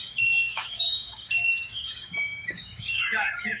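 Wind chimes ringing softly: scattered high, clear tones overlapping and fading. Faint rustles and flicks of paper book pages being leafed through run under them.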